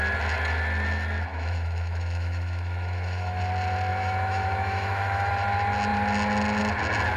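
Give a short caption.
Mk2 Ford Escort's engine heard from inside the cabin under hard acceleration, a heavy low drone whose pitch climbs slowly.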